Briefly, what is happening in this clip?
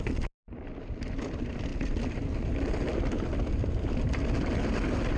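Santa Cruz Nomad full-suspension mountain bike rolling over a dirt singletrack: steady tyre noise on dirt with a constant light rattle and clicking from the bike.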